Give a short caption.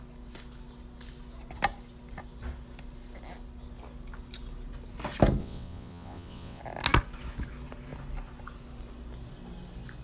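A small crisp apple being bitten into and chewed, with scattered clicks and a few sharper knocks over a low steady hum.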